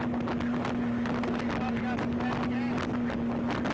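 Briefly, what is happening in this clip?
Outboard motor driving a flat-bottomed aluminum boat.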